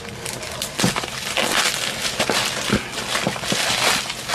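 Plastic shrink-wrap being peeled and crumpled off a cardboard box, a run of irregular crinkles and small sharp crackles.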